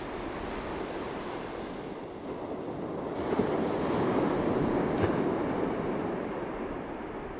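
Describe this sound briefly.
Ocean surf: a steady wash of waves.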